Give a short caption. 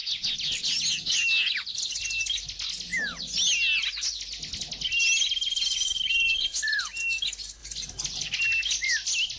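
Bird-lure (pikat) recording of many small songbirds chirping together in a dense, unbroken high twittering.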